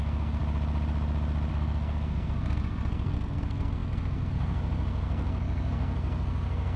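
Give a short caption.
2022 Harley-Davidson Low Rider S's Milwaukee-Eight 117 V-twin running under way at road speed, its exhaust note steady and loud. The engine pitch steps up or down a few times as speed and gear change.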